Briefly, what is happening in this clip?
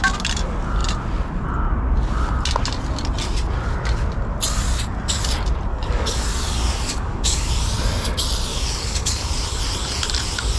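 Aerosol spray paint can hissing in short bursts with brief gaps.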